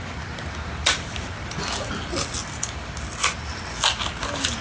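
Small cardboard toy blind box being handled and pried open by hand: a few sharp clicks and light crackles of cardboard, the loudest about a second in.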